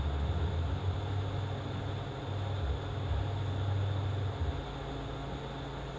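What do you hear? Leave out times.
Occasional light metallic clinks and taps of small bolts and brackets being handled and set onto an RE4R01A transmission valve body, over a low, uneven rumble.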